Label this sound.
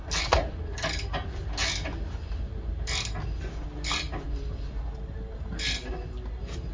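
mechanism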